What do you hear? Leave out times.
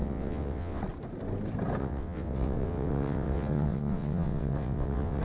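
Mitsubishi Mirage engine heard from inside the cabin, revving up and down as the car is driven hard around a cone course, over a steady rumble.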